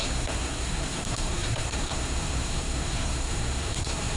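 Computer keyboard and mouse clicks: about eight sharp taps scattered through, several in quick pairs, over a faint steady low hum.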